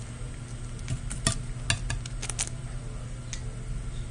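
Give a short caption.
Hands rolling and pressing a nori-wrapped sushi roll on a plate: scattered soft clicks and crackles, over a steady low electrical hum.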